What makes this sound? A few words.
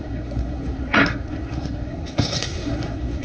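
chopsticks stirring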